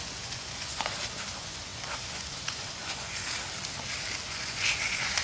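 Takoyaki batter sizzling in the cups of a takoyaki plate, with scattered light clicks as a skewer turns the balls. The sizzle swells briefly about four and a half seconds in.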